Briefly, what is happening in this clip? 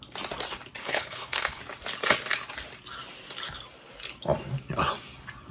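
Crisp crunching of Lay's Classic potato chips being chewed, a run of short sharp crunches. The foil chip bag rustles as a hand reaches into it.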